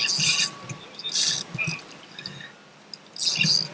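Water splashing and slapping against the hull of a small boat in irregular bursts.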